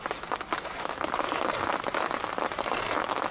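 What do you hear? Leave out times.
Fixed-blade knife shaving thin curls down a dry stick to make a feather stick.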